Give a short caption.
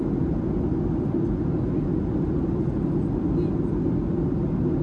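Steady cabin noise of a Boeing 737-700 in flight, heard from a window seat over the wing: the engines and rushing air make a deep, even rumble. The wing's speed brakes are raised for the descent.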